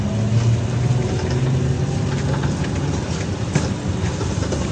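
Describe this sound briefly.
ZiU-682G trolleybus under way, with the rumble of the running gear and the whine of its electric traction motor. The whine rises in pitch as the trolleybus picks up speed, levels off.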